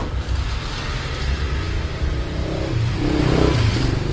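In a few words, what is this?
vehicle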